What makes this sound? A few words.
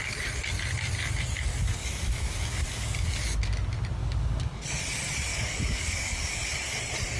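spray can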